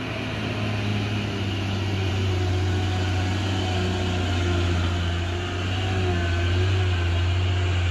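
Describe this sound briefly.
Loaded cargo truck's engine labouring up a steep climb.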